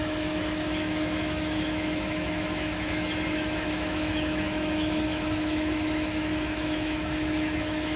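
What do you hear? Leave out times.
Steady machine hum with a constant low tone, like a motor or engine running without pause.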